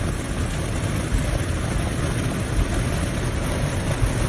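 Heavy rain beating on a vehicle's roof and windshield over the low rumble of its idling engine, heard from inside the cab: a steady, even rushing noise.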